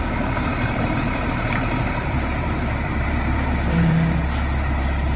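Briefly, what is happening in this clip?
Drill rig's engine running steadily.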